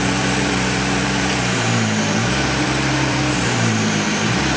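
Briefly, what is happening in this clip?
A remote-controlled tracked demolition mini breaker's engine running steadily while driving its hydraulics as the boom unfolds.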